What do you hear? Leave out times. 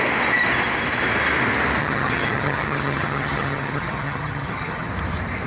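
Vintage wooden-bodied electric tram running on curved track, its steel wheels squealing against the rails, with clattering over the rail joints.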